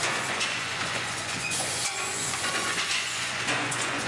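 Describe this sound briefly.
Automatic cap-and-insert assembly machine running: a steady low hum under a continuous hiss that cuts out briefly now and then, with light clatter of parts and actuators.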